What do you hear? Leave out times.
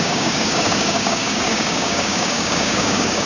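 Wheat flour mill that separates bran from the kernel, driven by an electric motor, running steadily: an even, unbroken mechanical noise as grain and flour pass through it.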